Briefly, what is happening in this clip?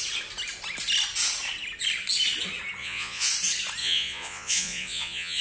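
Budgerigars chattering in a rapid, unbroken run of high squawks and chirps: the excited courtship chatter of a male budgie mating.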